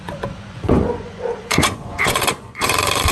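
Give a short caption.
Light metal clicks and knocks from handling a saw's cast parts.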